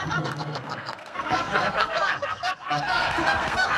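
Several people laughing at once, many voices overlapping, as an audience laughs. A deeper voice laughs in the first second.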